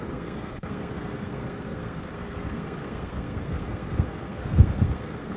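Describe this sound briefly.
Wind buffeting the microphone in gusts.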